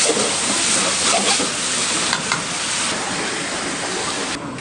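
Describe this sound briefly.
Eggplant and onion sizzling as they are stir-fried in a wok over a gas flame, a metal ladle clacking and scraping against the pan.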